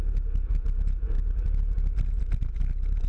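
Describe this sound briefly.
Wind buffeting the microphone of a handlebar-mounted camera on a road bike riding at about 22 km/h, a steady low rumble, with fine rattling and tyre noise from the bars and wheels on the asphalt.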